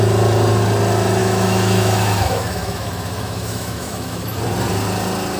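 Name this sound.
motor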